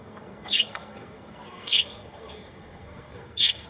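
A bird chirping three times, short separate chirps roughly a second or more apart.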